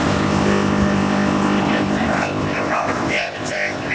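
A steady low machine hum, one or two constant tones, with people talking from about halfway through.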